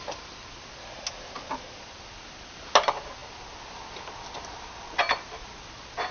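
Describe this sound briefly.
Sparse light clicks and knocks of metal parts being handled at the front of a Ford 2.3L four-cylinder engine as a pulley is worked loose.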